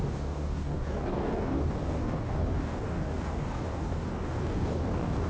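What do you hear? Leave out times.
Wind buffeting the microphone of a helmet-mounted Xiaomi Yi action camera while riding along a road at speed: a loud, steady rushing noise with a low steady hum underneath.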